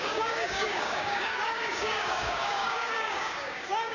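A crowd of fight spectators and cornermen shouting and yelling over one another, with no single voice standing out. A short thump near the end.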